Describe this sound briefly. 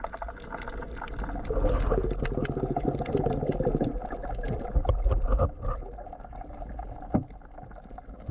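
Underwater sound picked up by a camera on a diver swimming: water washing and gurgling against the housing, with a low rumble and many irregular sharp clicks and knocks.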